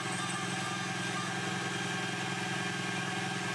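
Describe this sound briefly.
DMC2 CNC mill spindle driving a 4 mm end mill through 6061-T6 aluminium under flowing coolant: a loud, steady machining whine of several held pitches that does not change.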